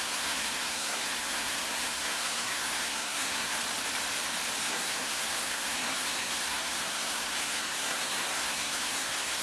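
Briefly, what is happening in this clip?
Pond fountain spraying water up and splashing back onto the surface: a steady rushing hiss with no breaks.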